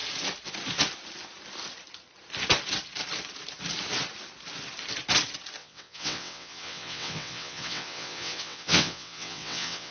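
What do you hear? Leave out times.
Rustling and crinkling of sarees and their wrapping being lifted, folded and handled, with sharp crackles scattered throughout.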